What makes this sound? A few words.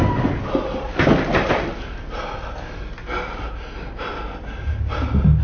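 door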